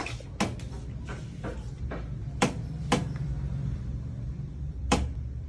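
Several sharp clicks and knocks at uneven intervals over a low steady hum.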